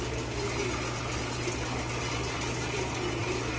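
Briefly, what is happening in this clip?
Bakery machinery running with a steady low electric hum.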